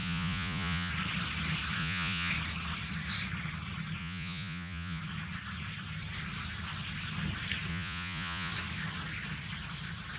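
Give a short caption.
Steady, high-pitched drone of insects in the forest.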